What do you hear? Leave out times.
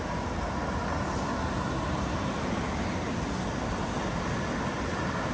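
City street traffic: a steady low rumble of passing cars and other vehicles, with no single event standing out.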